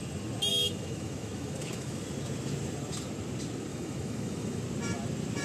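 Traffic idling at a jammed intersection: a steady rumble of engines, with one short, loud horn toot about half a second in and a run of quick short horn beeps near the end.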